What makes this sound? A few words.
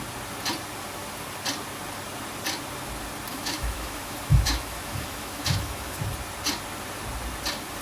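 clock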